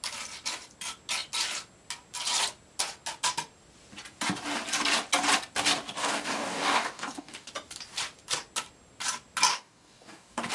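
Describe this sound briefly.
Mortar being scooped out of a plastic bucket and worked in along the floor guide pipes: bouts of scraping broken by many quick sharp clicks and taps, in three busier stretches.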